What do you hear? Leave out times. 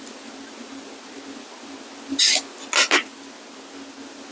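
Small tarot cards being flipped and set down one at a time.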